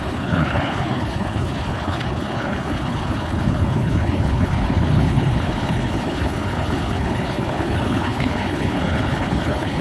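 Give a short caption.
Radio-controlled model triplane's motor and propeller droning in flight, the pitch of its whine slowly rising and falling as the plane passes back and forth, over a steady rushing noise.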